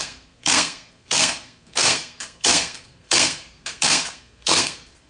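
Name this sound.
airsoft pistol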